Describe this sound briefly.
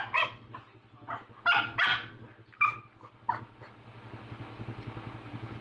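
French bulldog barking in short, sharp bursts, often two or three close together.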